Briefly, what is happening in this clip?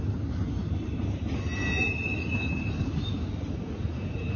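CSX double-stack intermodal freight train passing.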